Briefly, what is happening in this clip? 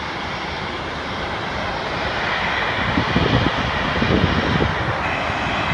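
Jet airliner climbing out after takeoff.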